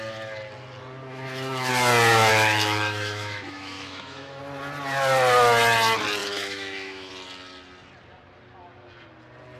Unnamed Road, Derby, UK - british motorcycle grand prix 2006 ... motogp qual ...
british motorcycle grand prix 2006 ... motogp qual ... one point stereo mic to minidisk ... some distant commentary ...